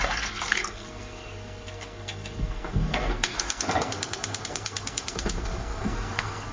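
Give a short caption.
Water poured from a ceramic bowl into a frying pan, splashing in two spells.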